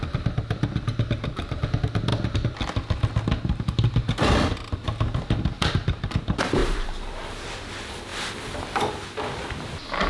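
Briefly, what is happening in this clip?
Noodle dough being kneaded and worked by hand on a floured wooden board: pressing, slapping and scraping.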